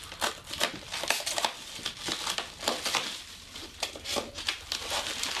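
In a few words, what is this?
plastic wrap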